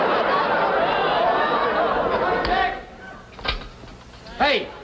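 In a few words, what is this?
audience laughter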